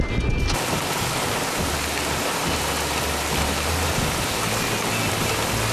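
Rain pouring onto a lake's surface, a dense, steady hiss that sets in about half a second in, after a short steady beep.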